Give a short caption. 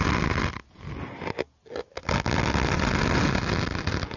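Pointed wooden sticks scratching and poking into white foam cubes set on binaural microphone ears, giving a close, crackly scratching.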